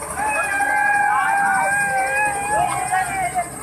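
Long, drawn-out shouts from a crowd of children, several held calls overlapping, over the low running noise of a small helicopter on the ground with its rotor turning.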